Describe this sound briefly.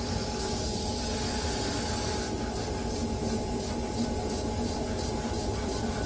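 Laser cutter running while it cuts a stencil, a steady mechanical noise with steady tones whose character changes abruptly several times.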